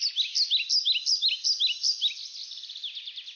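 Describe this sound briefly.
Songbirds singing: phrases of quick, repeated high chirping notes.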